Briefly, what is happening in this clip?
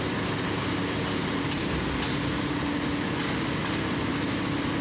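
Heavy construction machinery running steadily: an even mechanical drone with a steady hum and faint, irregular ticks.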